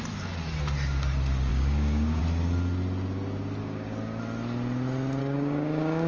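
Mk4 Toyota Supra's straight-six engine revved once, then pulling away, its note climbing steadily as the car accelerates.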